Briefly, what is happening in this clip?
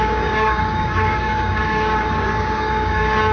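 Multi-head 4th-axis CNC wood router carving wooden columns: its spindles whine with steady held tones while the router bits cut into the turning wood blanks, making a recurring scratchy cutting noise.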